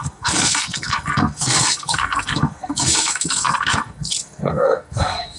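Hand-pumped bottle rinser squirting cleaning solution up into an upturned glass beer bottle, a splashing hiss with each press, repeated about once a second and weakening in the second half.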